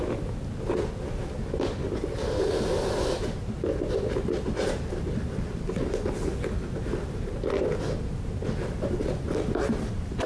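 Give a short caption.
Flat shoelace being pulled and threaded through the eyelets of a leather Nike Dunk High sneaker: soft rustling and scraping of lace on leather, with scattered sharp clicks.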